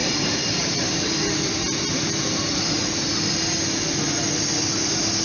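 Serkon MC50 automatic CNC fabric cutter running: a steady rush of air with a constant hum underneath, typical of the vacuum blower that holds the cloth down on the cutting table.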